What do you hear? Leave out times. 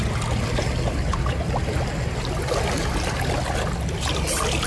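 Seawater lapping and trickling at the shoreline in a steady wash.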